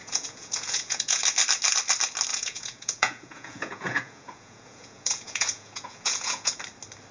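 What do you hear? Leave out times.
Hockey trading cards being handled and flipped through by hand.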